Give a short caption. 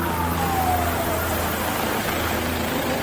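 Police helicopter passing low overhead, its engine and rotor giving a steady drone.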